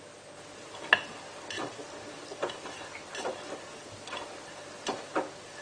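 Hotpoint Ultima WT960 washing machine tumbling during its first rinse. A sharp click about a second in, then the drum turning, with wet laundry and water in the drum giving soft knocks and splashes roughly once a second.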